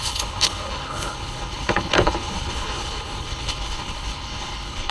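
Small, sharp clicks and crackles of vegetables being peeled and trimmed by hand with a small knife, a quick cluster about two seconds in and another pair near the end, over a faint low outdoor rumble.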